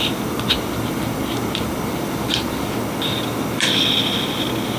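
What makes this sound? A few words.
spatula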